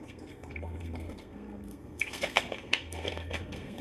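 A few faint swallowing gulps, then a thin plastic water bottle crinkling and crackling from about two seconds in as it is lowered and handled at the cap.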